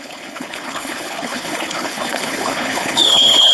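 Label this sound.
running water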